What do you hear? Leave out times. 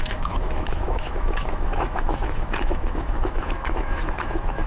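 Close-miked eating: chewing and mouth sounds of rice and braised meat being eaten, with many short sharp clicks, some from chopsticks against a glazed ceramic rice bowl.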